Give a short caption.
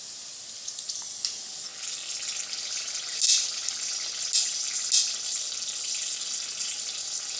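A boiled and dried pig ear deep-frying in hot oil: a steady sizzle with scattered sharp crackles and pops as the skin fries golden and crisp into pork crackling.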